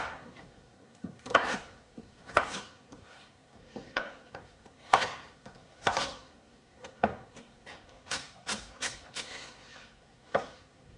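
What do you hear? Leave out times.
Chef's knife dicing carrots on a wooden butcher-block board: the blade knocks against the wood about a dozen times at an uneven pace, some strokes in quick pairs.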